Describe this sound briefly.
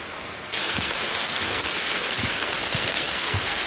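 Light rain pattering through the forest canopy, thick with close, sharp drop ticks and soft low thuds.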